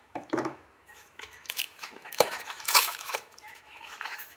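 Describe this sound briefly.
Cardboard USPS Express Mail envelope being torn open by its pull tab.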